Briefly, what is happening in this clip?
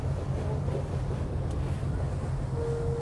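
Motorboat underway: the engine drones steadily under wind buffeting the microphone and water rushing past the hull.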